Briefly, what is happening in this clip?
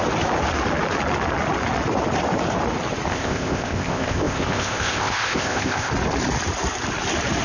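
Strong wind buffeting the microphone.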